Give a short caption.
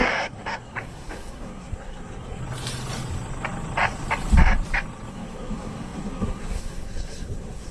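A low, steady rumble of an idling off-road 4x4 engine.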